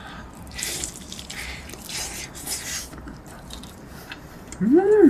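A person chewing a mouthful of braised pork rib meat with wet, smacking mouth sounds in the first three seconds, then a short hummed "mmm" of enjoyment that rises and falls in pitch near the end.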